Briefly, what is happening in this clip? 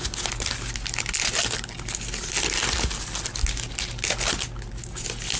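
Trading-card pack wrappers being torn open and crinkled in repeated irregular bursts, with cards handled between them.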